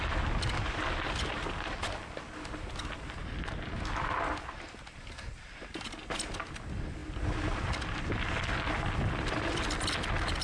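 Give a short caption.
Mountain bike rolling fast along a dirt trail: wind rumbling on the microphone, with a run of quick rattles and clicks from the bike.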